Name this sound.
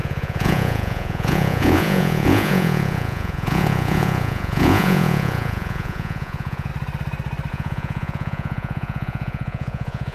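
motorcycle engine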